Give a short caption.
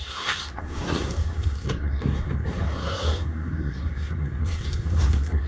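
Close-up chewing and biting sounds of someone eating beef curry, with scattered small wet clicks and smacks of the mouth, over a steady low hum.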